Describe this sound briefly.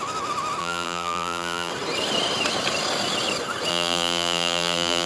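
RC rock crawler's electric motor and gears whining, the pitch wavering up and down with the throttle as it crawls over rocks.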